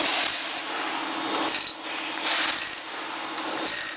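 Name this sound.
ratchet wrench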